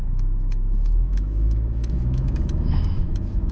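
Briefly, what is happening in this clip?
The 2022 Mercedes-Benz GLE 350's 2.0-litre turbocharged inline-four, heard from inside the cabin under acceleration.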